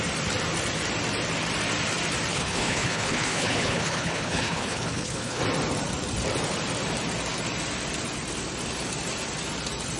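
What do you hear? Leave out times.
Robotic arc-welding torches welding heavy steel plate: a steady hiss of the welding arcs over a low machine hum.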